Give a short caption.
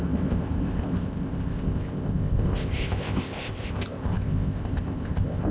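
A small fishing boat's outboard motor running steadily with a low hum, under wind noise on the microphone. Short bits of voice come through now and then.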